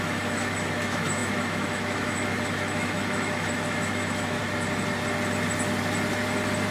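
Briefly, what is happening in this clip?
Dodge WC-54 ambulance's flathead straight-six engine running steadily while driving, heard from inside the cab, with a constant drone mixed with road noise.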